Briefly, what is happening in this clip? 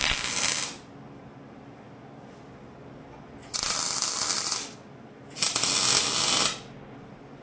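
Electric arc welder laying a series of short tack and stitch welds on steel.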